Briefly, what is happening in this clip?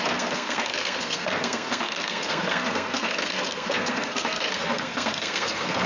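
Dimter ProfiPress high-frequency gluing press line running: a continuous clatter of many small metallic clicks and knocks over steady machine noise.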